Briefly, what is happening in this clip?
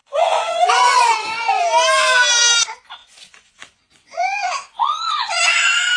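Babies crying.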